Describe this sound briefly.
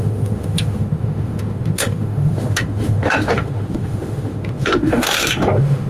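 Hand ratchet wrench clicking on the upper control arm bolts of a pickup's front suspension. A few separate clicks come first.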